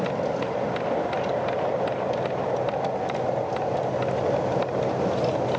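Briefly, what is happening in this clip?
Miniature railway train running along the track: a steady noise of wheels on rails with faint clicks.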